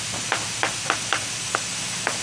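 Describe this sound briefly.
Chalk writing on a chalkboard.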